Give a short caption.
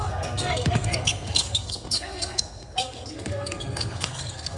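Basketball being dribbled and bouncing on a hardwood gym court, with players and spectators calling out, all echoing in a large sports hall.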